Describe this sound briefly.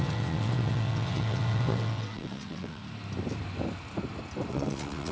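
Vehicle engine running with a steady hum, heard from inside an open-sided passenger vehicle.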